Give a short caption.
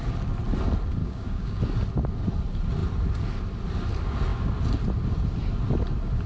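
Wind rushing over the microphone of a camera on a moving bicycle, with road and tyre noise.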